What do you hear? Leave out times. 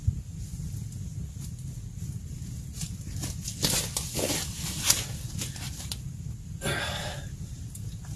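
Wood campfire crackling, with many scattered sharp pops and snaps.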